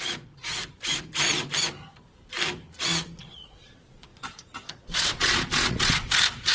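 Power drill working into a face-brick wall at the awning bracket, run in about ten short bursts, then after a pause a longer, louder run near the end.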